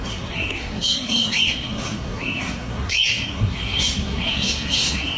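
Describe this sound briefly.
White cockatiels chirping in a cage.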